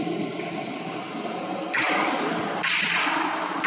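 Chalk scratching on a blackboard in short strokes while writing, three strokes in the second half over a steady hiss.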